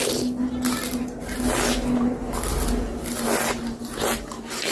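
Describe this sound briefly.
A puppy crunching and chewing on fibrous plant scraps.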